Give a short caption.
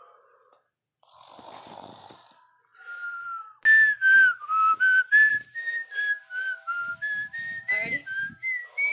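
A person whistling a tune.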